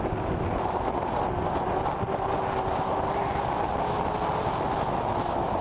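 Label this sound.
race car engine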